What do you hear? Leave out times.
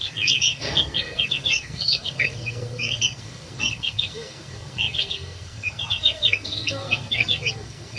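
Young chickens peeping over and over, in quick runs of short high notes.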